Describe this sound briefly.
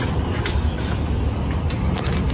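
Outdoor ambience: insects chirring steadily at a high pitch, under a low rumble.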